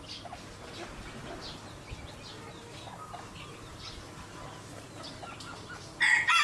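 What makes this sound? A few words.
rooster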